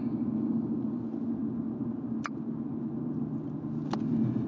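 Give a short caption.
Steady low rumble of a car's cabin while driving.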